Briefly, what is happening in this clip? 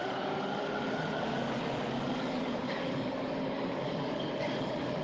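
TTC T1 subway train pulling out and accelerating past the platform.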